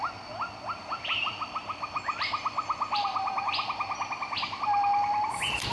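A bird calling: a few rising notes that quicken into a fast, even trill of about ten notes a second, with higher notes layered over it.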